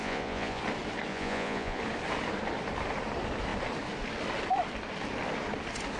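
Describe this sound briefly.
Steady rushing noise of an off-road vehicle on the move, heard from an onboard camera: wind on the microphone over engine and terrain noise.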